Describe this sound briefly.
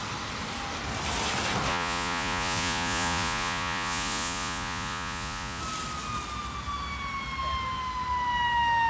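Ambulance siren on a wail setting.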